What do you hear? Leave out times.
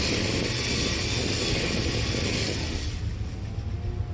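Hart 40V brushless battery string trimmer running, its line whirring through tall grass, over a steady low rumble.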